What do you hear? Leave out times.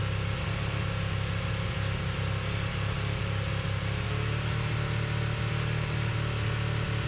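1979 Honda CB650's air-cooled inline-four running steadily at a fast idle.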